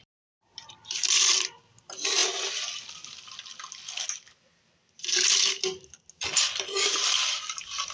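Oil-fried dried red chillies and their oil being tipped and scraped from a pan into a plastic blender jug, in four crackling, rustling pours with short pauses between them.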